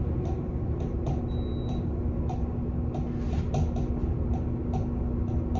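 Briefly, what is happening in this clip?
Stylus tapping and clicking on the glass of an interactive touchscreen display during handwriting: light, irregular clicks over a steady low hum.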